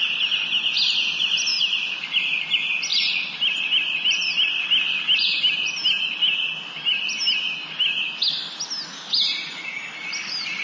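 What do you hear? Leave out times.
Birds chirping continuously: rapid, high-pitched chirps and short trills, repeating with brief lulls.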